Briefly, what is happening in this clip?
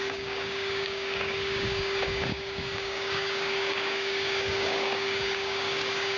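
Numatic Henry vacuum cleaner running steadily: a constant motor whine over the rush of air drawn through its hose.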